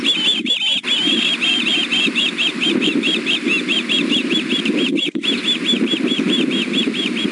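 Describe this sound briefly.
Juvenile ospreys food-begging: a rapid, continuous run of high, shrill chirps from several young birds calling at once, cut by a few brief dropouts. A steady low rumble runs underneath.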